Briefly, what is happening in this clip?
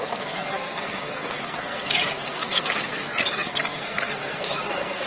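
Restaurant dining noise: a steady background hubbub with short clinks and scrapes of metal cutlery on plates, and brief high squeaks scattered through.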